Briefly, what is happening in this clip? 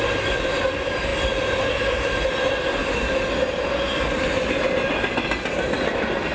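Approaching freight train's air horn sounding three blasts.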